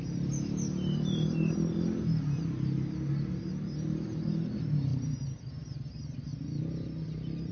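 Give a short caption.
Birds chirping at a long-tailed shrike's nest while the parent feeds its nestlings.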